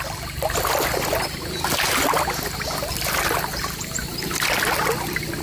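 Water sloshing and splashing in repeated surges, about one every second and a half, as a collapsible mesh shrimp trap is pushed and swished through shallow pond water.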